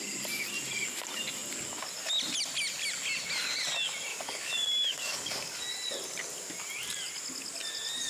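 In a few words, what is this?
birds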